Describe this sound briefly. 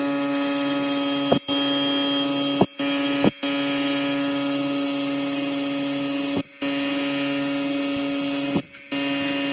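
Compressed-air paint spray gun and its air supply running steadily: a hiss over a constant pitched hum.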